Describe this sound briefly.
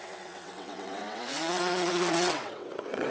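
KTM SX 85 two-stroke dirt bike engine revving hard and repeatedly, its pitch rising and falling as the throttle is worked through deep snow.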